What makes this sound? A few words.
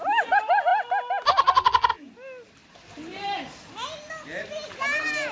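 splash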